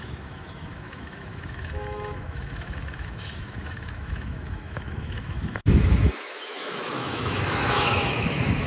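Outdoor night ambience of crickets or other insects, heard as steady high tones over a low background noise. About five and a half seconds in this cuts to loud wind rumble buffeting the microphone of a phone carried on a moving bicycle.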